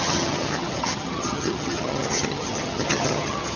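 Pen writing on workbook paper: the soft scratching of a series of short handwriting strokes.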